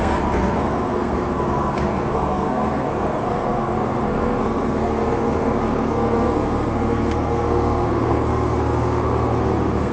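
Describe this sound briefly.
Inside a 2009 New Flyer DE40LF diesel-electric hybrid bus cruising at highway speed: steady drone of its Cummins ISL diesel and Allison EP 40 hybrid drive over tyre and road noise.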